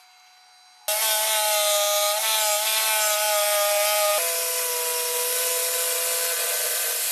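Small handheld power tool cutting into a block of wood: it starts abruptly about a second in with a high whine, drops in pitch about halfway through, and cuts off suddenly near the end.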